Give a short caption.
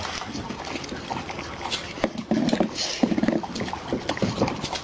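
Dogs eating from plastic bowls: irregular chewing, licking and smacking, with the bowls knocking and clicking as noses push into them.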